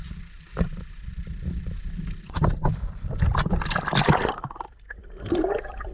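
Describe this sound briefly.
Sea water heard through an action camera taken underwater by a snorkeller.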